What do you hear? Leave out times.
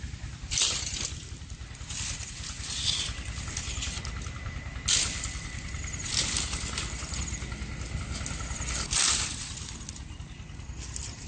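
Dry branches and twigs snapping and rustling as they are broken off and gathered for firewood.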